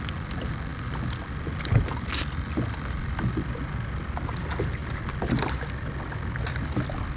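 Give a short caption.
Wind buffeting the microphone on a fishing kayak as a steady low rumble, with scattered small knocks and clicks.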